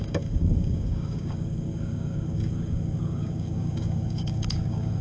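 Steady drone of an airboat's engine and propeller. A knock comes about half a second in and a sharp click near the end.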